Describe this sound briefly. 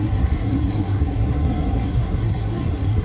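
Airliner cabin noise in flight: a steady low rumble from the jet engines and airflow, with several steady humming tones over it.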